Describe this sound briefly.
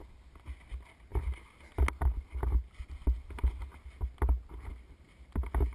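Snowboard riding over bumpy packed snow: irregular knocks, clicks and low thumps as the board and the worn camera jolt, with the scrape of the board on the snow.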